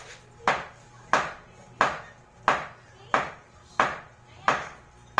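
Steady hammering: nine even strikes, about two-thirds of a second apart, each with a short ring.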